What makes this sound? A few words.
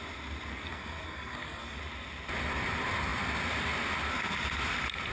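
wind noise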